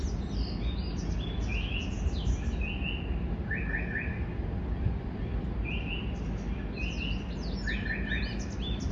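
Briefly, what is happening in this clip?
Small birds chirping in quick runs of short, repeated high notes, over a steady low background rumble.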